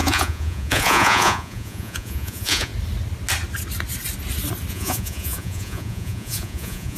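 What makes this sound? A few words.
plastic wrapper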